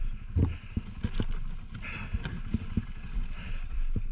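A bike descending a rocky trail: wind buffeting the on-board microphone over a low rumble, with frequent knocks and rattles as the wheels hit rocks and roots.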